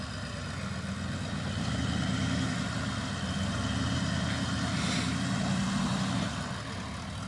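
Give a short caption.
Turbo-diesel V8 of a Toyota LandCruiser 76 Series crawling over a rutted dirt track at low revs.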